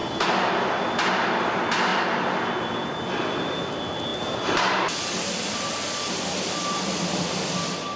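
Factory-floor machinery noise: several sudden hissing bursts, each dying away within a second or so, over a thin steady whine; about four and a half seconds in it changes abruptly to a steadier high hiss with an intermittent beeping tone.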